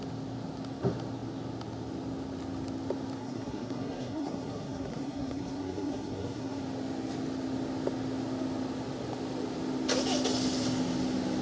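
Street traffic with a vehicle engine running close by, a steady hum with a held tone. There are a few sharp clicks, and a short hiss of about a second near the end.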